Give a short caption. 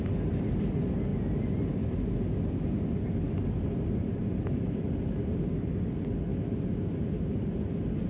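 Cabin noise of a Boeing 737 MAX 9 airliner on its landing roll.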